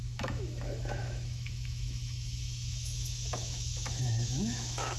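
A handful of light, sharp clicks and taps from hands working the grille mesh and its fittings behind the bumper opening, over a steady low hum and a faint high hiss.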